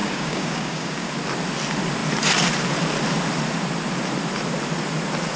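A single short breath drawn through cupped hands, about two and a half seconds in, over a steady faint background hiss.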